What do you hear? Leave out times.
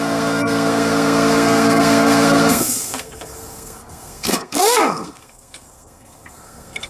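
A motor runs with a steady, even-pitched hum that swells and drops back several times.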